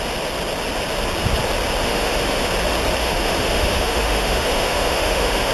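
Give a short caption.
Steady, even rushing background noise outdoors.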